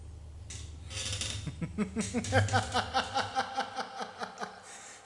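A steady run of mechanical ticking clicks, about three a second, each with a faint ringing tone, preceded by a short hiss just over a second in.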